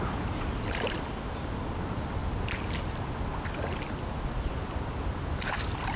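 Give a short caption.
A few light splashes and small knocks at the kayak's side.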